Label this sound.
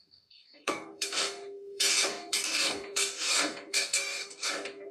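wok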